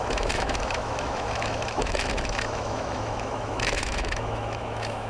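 Cabin noise of a vehicle driving at freeway speed: a steady drone of engine and tyres with a low hum. Irregular crackling breaks through it every second or so, loudest about three and a half seconds in.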